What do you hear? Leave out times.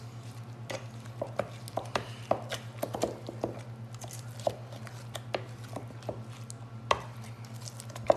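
Metal spoon stirring a thick mayonnaise-based dip in a stainless steel mixing bowl: irregular clinks and scrapes of the spoon against the bowl, a few of them sharper and louder. A steady low hum runs underneath.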